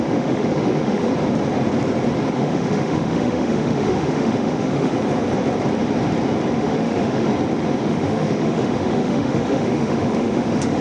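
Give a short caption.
Steady roar of engine and airflow inside the cabin of an Airbus A320 in its climb after take-off.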